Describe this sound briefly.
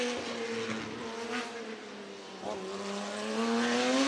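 Dallara GP3 race car's V6 engine slowing for a corner.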